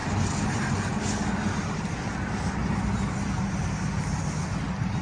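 Steady hum of road traffic, an even wash of noise with a faint low drone running under it.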